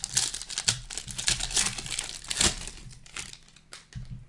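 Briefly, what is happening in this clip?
Plastic wrapper of a 2020-21 SP Game Used hockey card pack being slit and torn open.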